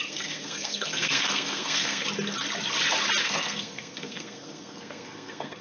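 Murky, rust-laden salt water poured from a glass bowl into a stainless steel sink, splashing for about four seconds and then tailing off: the spent electrolysis bath being emptied.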